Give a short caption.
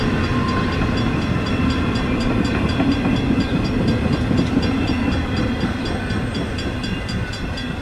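N scale model grain train rolling past, its hopper cars' wheels rumbling on the track with steady high tones over them.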